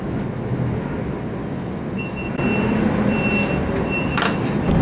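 Background rumble like a vehicle's engine, with a faint, rapid high-pitched beeping like a reversing alarm from about two seconds in to about four seconds in. A faint click comes a little after four seconds.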